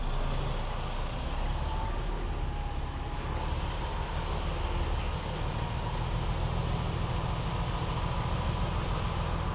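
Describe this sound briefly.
Semi-truck diesel engine running steadily at low speed, heard from inside the cab as the tractor-trailer is slowly maneuvered.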